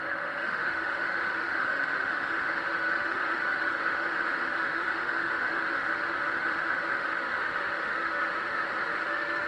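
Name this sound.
paramotor engine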